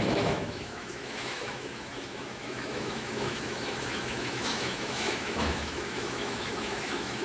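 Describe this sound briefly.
Goat milk poured from a stainless steel milking pail through a strainer into a stainless milk can.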